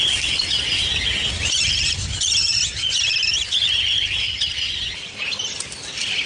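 Budgerigars chirping: a steady run of short, high warbling calls, one after another.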